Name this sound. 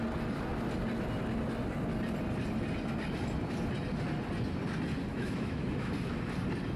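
freight train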